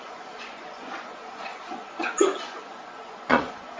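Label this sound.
pouring water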